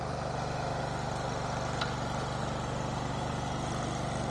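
Engine idling steadily, with no change in speed or level.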